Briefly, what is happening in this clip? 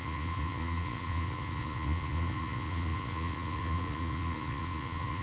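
Early gas furnace firing with its main burner lit, running steadily while it heats toward its limit setting: an even rush of noise over a low hum and a thin high whine.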